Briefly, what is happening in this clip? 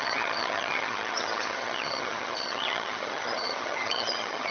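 Birds chirping and calling over a steady outdoor hum.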